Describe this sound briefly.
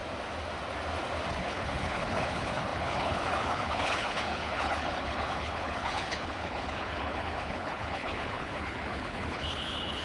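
Passenger train coaches passing close by at speed, with steady loud rushing and wheels clattering over the rail joints.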